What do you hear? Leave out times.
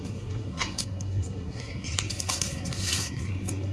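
Handling noise: a few sharp clicks and light crinkles as hands move the clip leads and the plastic-wrapped head-unit screen, over a steady low hum.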